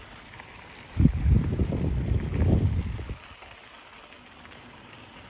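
Mountain bike tyres rolling on a gravel trail, a steady gritty hiss. From about half a second in, gusts of wind buffet the microphone with low rumbles for about two seconds.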